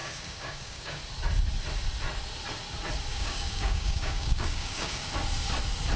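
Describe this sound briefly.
Steam locomotive working a train, its exhaust beats coming faster and faster over a steady steam hiss. Later a low rumble joins in and the hiss grows louder.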